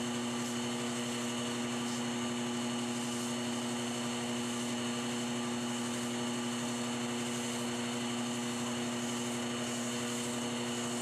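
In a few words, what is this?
wood lathe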